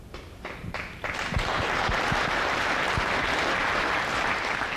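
Audience applauding: a few scattered claps, then full applause building about a second in, easing off near the end.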